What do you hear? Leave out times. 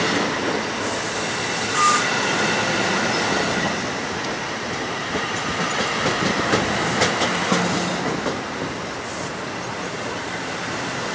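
New Jersey Transit bilevel push-pull train, led by a locomotive, passing close by: a steady rumble and hiss of steel wheels on rail, with clicks over the rail joints.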